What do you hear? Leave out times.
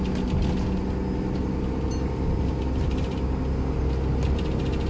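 Cummins ISCe six-cylinder diesel of a Dennis Trident 2 double-decker bus running while the bus is under way, heard from inside the passenger saloon as a steady low drone with scattered clicks and rattles.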